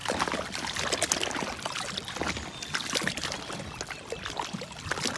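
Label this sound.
motorboat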